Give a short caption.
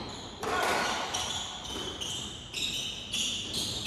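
Squash rally.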